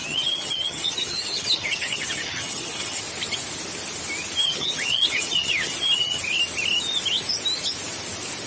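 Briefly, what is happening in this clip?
Oriental magpie-robin singing.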